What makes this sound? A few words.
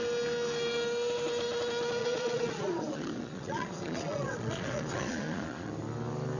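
motorcycle engine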